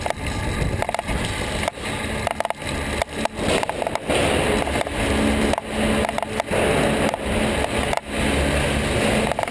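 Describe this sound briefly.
Road rattle and rolling noise from a bicycle-mounted action camera riding over pavement: a steady low rumble with irregular clicks and knocks as the bike and its camera mount jolt over the road surface.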